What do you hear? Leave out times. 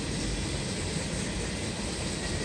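Freight train cars rolling past close by: a steady, loud rumble of steel wheels on the rails with a clickety-clack rattle.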